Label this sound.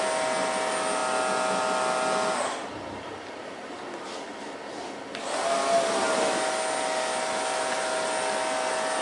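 electric motor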